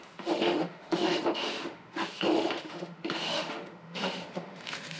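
Small plastic packets of spare drone propellers handled and slid across a plastic tabletop: a string of irregular rustling and scraping strokes.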